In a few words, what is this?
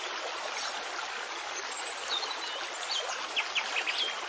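bird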